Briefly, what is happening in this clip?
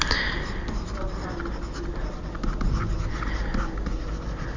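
Stylus writing on a tablet: faint, scratchy handwriting strokes with a few sharper taps, over a steady low hum.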